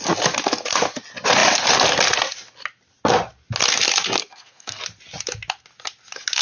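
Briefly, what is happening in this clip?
Warheads Cubes candy packaging being torn open and crinkled by hand.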